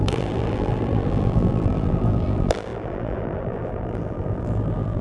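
Honor guards' boots striking a stone floor in a slow ceremonial march: three sharp strikes about two and a half seconds apart, over a steady background murmur.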